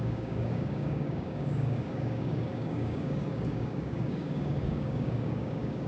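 Steady low rumble with a faint, even hum above it and a few soft ticks; no distinct sound from the suturing stands out.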